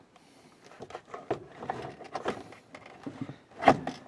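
Hard plastic console trim being handled and fitted into place: a string of light clicks, knocks and rustles, with one sharp click about four seconds in.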